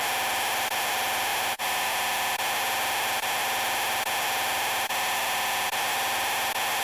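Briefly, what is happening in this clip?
The "I'm Peppa Pig" voice clip layered over itself a huge number of times, blurred into a steady, hum-like wash of noise in which no words can be made out.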